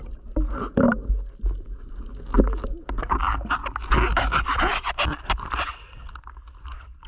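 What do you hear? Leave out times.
Underwater noise on a diver's camera: a steady low rumble of water moving against the housing, with many sharp knocks and scrapes as a mud crab is handled close to the lens.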